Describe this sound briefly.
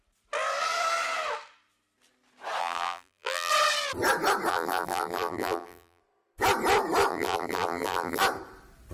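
A run of rapid pulsed animal calls.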